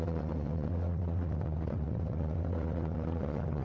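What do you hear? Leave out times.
Vehicle engine running steadily at high volume while driving.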